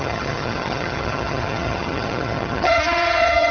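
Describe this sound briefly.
LDE2100 (060-DA) diesel-electric locomotive with its Sulzer diesel engine, approaching and growing louder.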